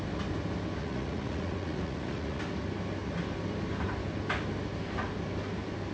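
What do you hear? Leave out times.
Indesit IDC8T3 condenser tumble dryer running on high heat: a steady low hum of its motor and fan as the drum turns.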